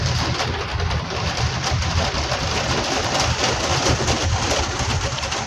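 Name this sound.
rain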